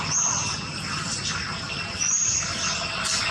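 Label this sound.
animal chirps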